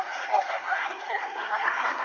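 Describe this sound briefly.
A crowd of many people chatting at once, their voices overlapping into an unbroken babble.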